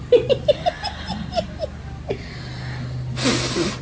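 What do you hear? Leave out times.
About four hard puffs of breath blown through a surgical face mask, each a short rush of air, at a clay oil lamp's flame.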